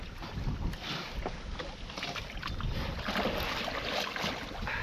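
Wind buffeting the microphone over water lapping, with scattered knocks and clatter from a wooden outrigger boat.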